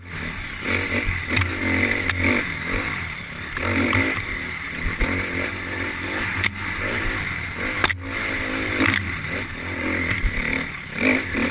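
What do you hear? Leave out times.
KTM 350 XC-F's four-stroke single-cylinder dirt bike engine, its pitch rising and falling with the throttle as it is ridden hard. Frequent sharp knocks and clatter come through over the rough trail.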